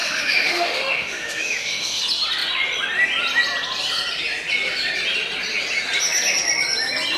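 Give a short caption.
White-rumped shamas singing, several at once: a dense, unbroken mix of whistles, fast chirping runs and harsh notes.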